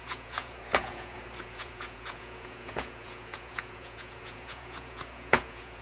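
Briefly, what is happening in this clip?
Ink blending tool dabbed on an ink pad and rubbed around the edges of small paper pieces: a string of soft, irregular taps and scuffs.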